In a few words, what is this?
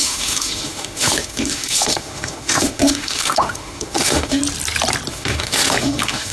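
slime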